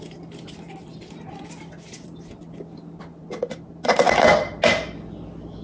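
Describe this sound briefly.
Manual plastic citrus reamer in use: an orange half is twisted faintly on the reamer.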